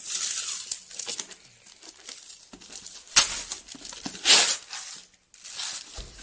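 Clear plastic packing tape being peeled and ripped off a cardboard box in several rasping pulls, the two loudest rips coming about three and four seconds in.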